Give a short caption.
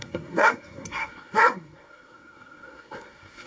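A Sage Ashayeri, an Iranian shepherd dog, barking repeatedly in short bouts of one to four barks, about eighteen barks in all.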